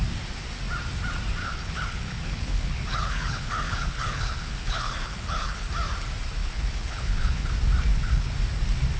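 Birds calling in short repeated notes, coming in several bursts, over a steady low rumble.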